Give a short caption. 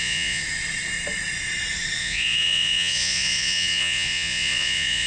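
Forest insects chorusing.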